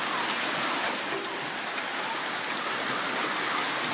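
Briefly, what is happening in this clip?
Hailstorm: hail and heavy rain pelting the street and surrounding surfaces, a dense, steady hiss with scattered sharp ticks.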